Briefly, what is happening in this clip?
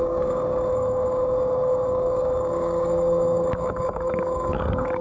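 Electric thruster of a Sublue underwater scooter running with a steady whine, heard underwater.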